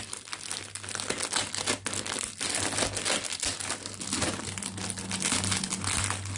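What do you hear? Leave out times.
Cellophane wrapper of a biscuit pack crinkling and tearing as it is cut with a knife and pulled off by hand, a dense irregular run of crackles with a few short pauses.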